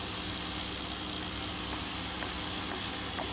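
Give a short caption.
Handheld circular saw cutting boards.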